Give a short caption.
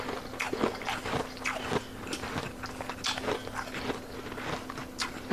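Close-up crunching and chewing of powdery blended ice, with a metal spoon scooping it from a plastic blender cup.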